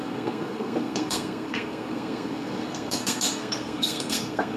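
Light clicks and clinks of cookware and utensils at a stovetop skillet, scattered over a few seconds and loudest in a quick cluster a little past the middle, over a steady low hum.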